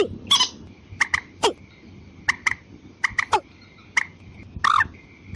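Watercock and common moorhen calling in a duet: short, sharp calls that drop steeply in pitch, about two a second, some in quick runs of two or three, over a steady high whine.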